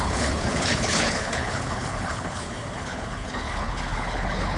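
Diesel engine of a concrete mixer truck running with a steady low rumble as the truck pulls away.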